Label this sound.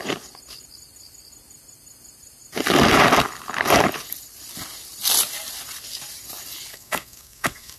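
hoe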